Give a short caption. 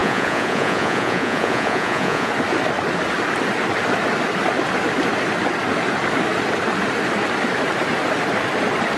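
Mountain stream rushing over rocks in small cascades: a steady hiss of running water.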